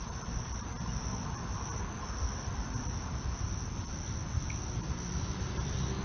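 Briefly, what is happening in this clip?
Steady chorus of crickets and other insects trilling at a high pitch, over a low background rumble, with one brief thump late on.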